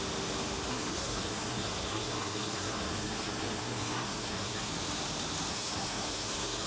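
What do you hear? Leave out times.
Colines 200 bubble film extrusion line running.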